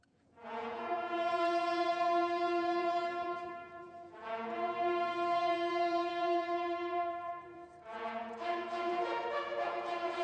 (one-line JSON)
{"title": "Last post at the Menin Gate in Ypres", "date": "2008-05-11 20:00:00", "description": "This daily tribute (performed by a team of local buglers) serves to honour the memory of the soldiers of the British Empire, who fought and died in the immortal Ypres Salient during the First World War.", "latitude": "50.85", "longitude": "2.89", "altitude": "22", "timezone": "Europe/Brussels"}